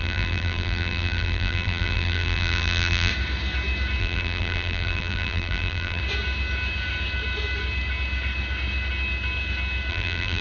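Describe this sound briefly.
A Union Pacific freight train rolling past.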